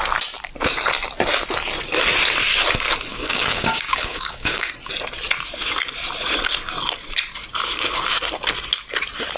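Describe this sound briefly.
Close-miked eating: biting and chewing rumali roti and momos in gravy, with a steady stream of quick wet mouth clicks, smacks and small crunches.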